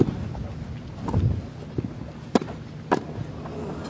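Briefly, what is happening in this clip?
Tennis ball struck by rackets during a rally.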